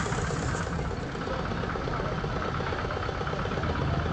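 Motorcycle engine running steadily while the bike rides along the road, under a steady rushing noise.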